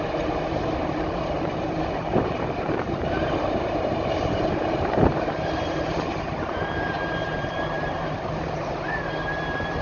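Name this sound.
diesel locomotive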